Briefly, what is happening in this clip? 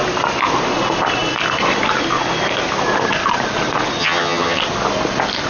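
Close-miked mouth sounds of a person eating rice and curry by hand.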